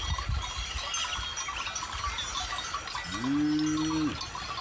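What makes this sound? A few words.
cow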